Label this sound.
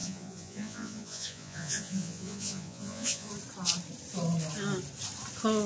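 voices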